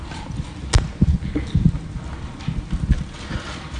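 A quiet hall with one sharp click about a second in, then a few soft thumps: handling noise, typical of a handheld microphone being passed to a questioner from the audience.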